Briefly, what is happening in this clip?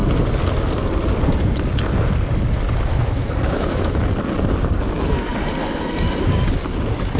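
Enduro motorcycle engine running and revving up and down over rough ground, under heavy wind rush and frequent knocks and rattles.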